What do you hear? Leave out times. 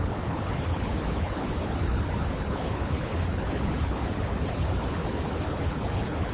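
Steady rush of water pumped in a thin sheet up the padded ramp of an indoor sheet-wave surf simulator, with a low rumble beneath it.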